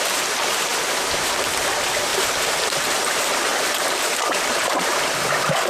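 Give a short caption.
Steady rush of a running forest stream.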